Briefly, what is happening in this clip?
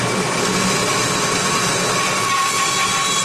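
Bandsaw cutting a small block of Vera wood (a hard, dense tropical hardwood): a steady run of blade and cutting noise with a steady mid-pitched tone.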